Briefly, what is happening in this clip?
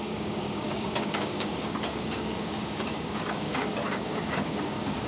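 Crawler excavator's diesel engine running steadily with a constant low hum, with scattered metallic clanks and rattles as the machine tracks and works its arm.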